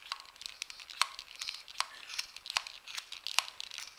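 Plastic clicks and rustling as a Nerf Secret Strike AS-1, a tiny single-shot pump-action dart blaster, is pumped and handled: a run of sharp, irregular clicks over a faint scratchy rustle.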